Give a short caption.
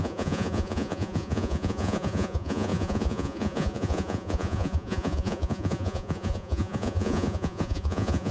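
Fireworks going off in a rapid, continuous barrage of bangs with no real pauses between them.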